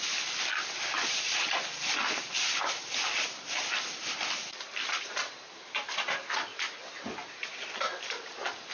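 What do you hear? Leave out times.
Dense rustling and crackling of material being handled by hand, with scattered sharper clicks.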